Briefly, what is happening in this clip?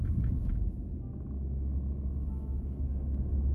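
Car driving on a paved road, heard from inside the cabin: a steady low rumble of engine and tyre noise, with a few short knocks, the loudest one late on.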